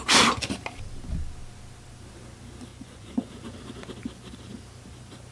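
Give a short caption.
Pencil scratching short marks on a maple board.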